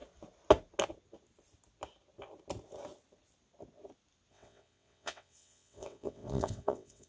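Small metallic clicks and taps as a spring bar tool works a spring bar out of a steel watch bracelet to free the clasp, with the links clinking. One sharp click comes about half a second in, and duller handling noise comes near the end.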